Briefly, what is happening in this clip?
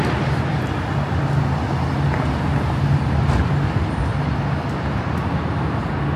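City street traffic: a steady noise of passing cars and engines, with a low engine hum underneath that comes and goes.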